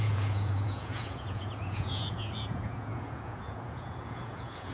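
A low steady hum, loudest for about the first second and then fading, with a few short bird calls about halfway through.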